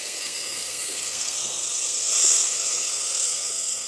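A steady hiss, swelling about two and a half seconds in, from an aluminium pot of fried onion-and-spice masala cooking over a small gas-cylinder burner, just given a little water and being stirred with a ladle.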